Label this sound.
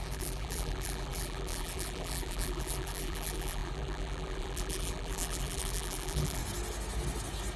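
pencil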